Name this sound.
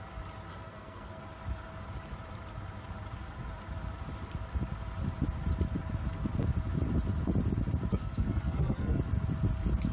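wind noise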